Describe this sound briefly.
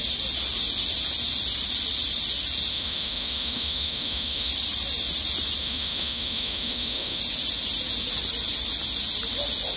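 Insect chorus.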